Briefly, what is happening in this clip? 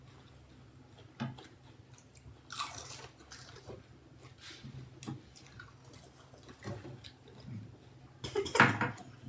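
People crunching and chewing pani puri (golgappa), the hollow fried puris bitten in quick, irregular mouthfuls.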